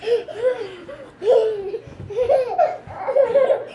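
Young children laughing and giggling in a string of short, high-pitched bursts.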